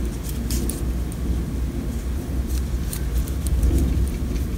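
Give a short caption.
Soft, scattered rustles and ticks of yarn and a tapestry needle being worked through crocheted fabric by hand, over a steady low hum.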